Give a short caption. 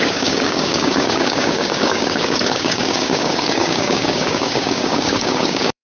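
Heavy rain pouring down steadily, a dense continuous hiss of falling water.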